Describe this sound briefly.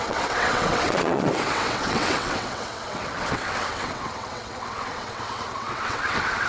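Dual-sport motorcycle engine running on a gravel track.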